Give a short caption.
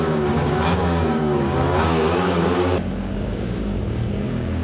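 Small-displacement motorcycles revving hard in a drag race, their engine pitch climbing and dropping again and again as they rev and shift.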